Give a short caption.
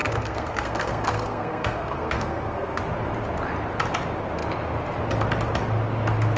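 Typing on a laptop keyboard: irregular, uneven key clicks, some taps louder than others, while details are entered.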